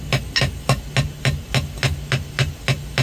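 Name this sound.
drumstick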